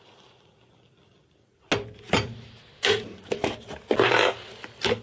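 Plastic bar clamps being taken off and set down, with a Perspex plate knocking on the wooden bench top: a run of sharp, irregular clacks and knocks starting about one and a half seconds in.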